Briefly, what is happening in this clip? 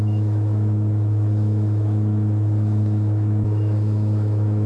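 Airliner cabin noise in flight: a steady engine drone with a strong low hum and a faint regular pulsing beat.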